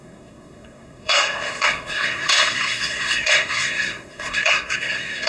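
A metal measuring cup scraping and knocking against the bottom of a glass baking dish as sauce is spread around, with several sharp clinks that ring briefly. It starts about a second in.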